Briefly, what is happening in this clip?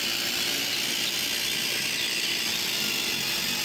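Model SKL track-maintenance vehicle pulling a flat wagon along the layout track.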